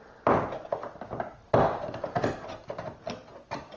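Knife blade shaving the raised plastic high spots around factory screw holes off a kayak hull: a few sharp scraping strokes, the two loudest about half a second and just under two seconds in, followed by lighter ones.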